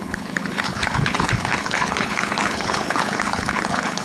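A crowd applauding, many overlapping claps.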